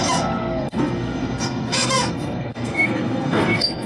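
Squeaker in a plush candy cane dog toy being squeezed, giving three short bouts of squeaks with a wobbling pitch: one at the start, one about halfway, and one near the end.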